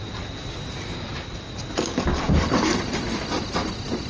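Light handling noises: small clicks and scrapes bunched between about two and three seconds in, with one soft thump among them, as hands take up a thin wooden stick and set it against a rocket fin.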